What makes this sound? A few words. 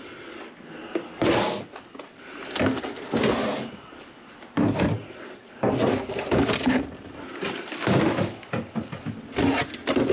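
objects handled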